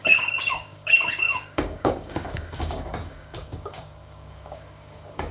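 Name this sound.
squeaky toy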